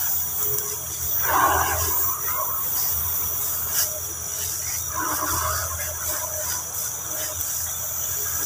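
Night insects such as crickets chirring in a steady high-pitched chorus, with faint murmured voices twice, about one and five seconds in.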